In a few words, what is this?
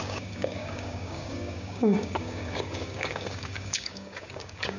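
chewing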